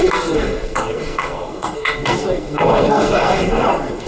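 Table tennis rally: a celluloid ball pinging sharply off paddles and a table made of pushed-together classroom desks, a quick string of hits often about half a second apart.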